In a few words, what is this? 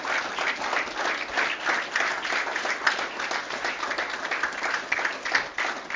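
applause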